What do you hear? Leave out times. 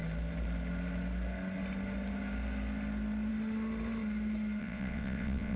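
Hobby stock race car's engine heard from inside the cockpit at racing speed.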